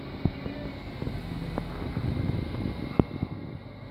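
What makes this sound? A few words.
bucket truck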